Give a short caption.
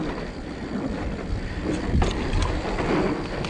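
Mountain bike rolling fast down a dirt trail: steady tyre rumble on packed dirt with wind buffeting the microphone, and a few sharp knocks from the bike hitting bumps.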